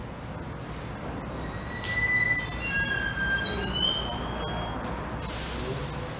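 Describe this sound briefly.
Solo violin playing high, thin sustained notes and sliding pitches.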